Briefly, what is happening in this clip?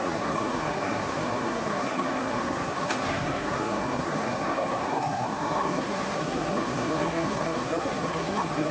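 Gas cylinder shot blasting machine running: a loud, steady rush of abrasive shot being thrown at the cylinders inside the blast chamber, with a steady motor whine.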